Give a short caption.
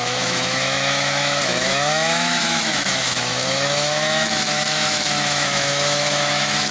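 Stihl petrol brushcutter running at cutting speed through thick weeds and undergrowth, with a steady hiss over the engine.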